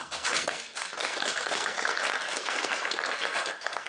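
A small group of people applauding, a dense run of hand claps that starts just after the beginning.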